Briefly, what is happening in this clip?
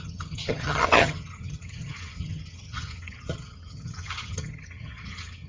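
A spatula stirring and scraping sizzling potatoes and vegetables in a hot pan.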